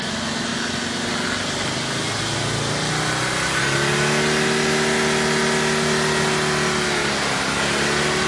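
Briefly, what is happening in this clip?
Ford Troller 4x4's engine working under load as it tows stuck vehicles through mud, its revs swelling and dipping a few times.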